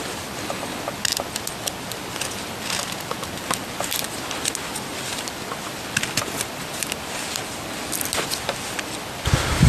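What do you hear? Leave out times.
Fixed-blade knife carving a green wooden stick: a few faint, sharp cuts and clicks as the blade bites into the wood, spaced irregularly.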